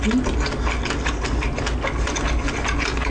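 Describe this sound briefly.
A person eating close to the microphone: slurps of stew and noodles, chewing of a rolled omelette, and small clicks of chopsticks against a bowl, over a low steady hum.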